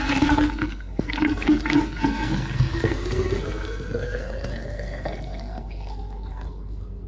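Water poured from a jug into the funnel of a collapsible plastic urine bottle. It splashes at first, then settles into a steady pour whose pitch rises as the bottle fills, and fades near the end.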